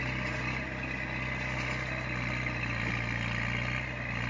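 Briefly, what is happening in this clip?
Heavy diesel earthmoving machinery running steadily.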